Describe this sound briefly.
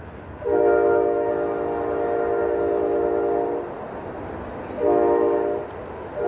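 Diesel freight locomotive's multi-chime air horn sounding the grade-crossing signal.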